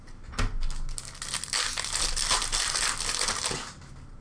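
Wrapper of a Bowman Chrome Lite baseball card pack crinkling as it is torn open, a crackly rustle lasting about three seconds that dies away shortly before the end.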